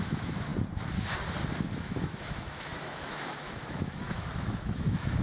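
Wind buffeting the microphone over the rush of sea water alongside a moving boat, a steady low rumble that swells and eases in gusts.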